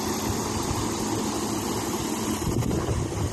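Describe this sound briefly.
Steady rushing of a small creek waterfall spilling over a rock ledge, with a few dull thumps.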